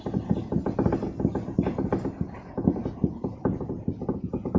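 Marker writing on a whiteboard: a dense, unbroken run of quick scratches and taps as the words are written out.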